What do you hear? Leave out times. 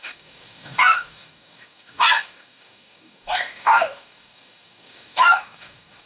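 Dog barking excitedly at the spray from a garden hose.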